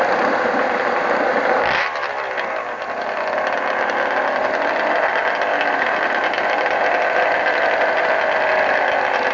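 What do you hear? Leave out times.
Dirt bike engine running steadily.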